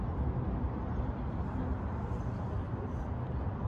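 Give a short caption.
Steady rumble of road traffic.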